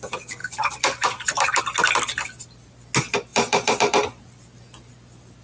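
A paintbrush clinking and rattling against a hard container, in two runs of rapid clicks, the second shorter.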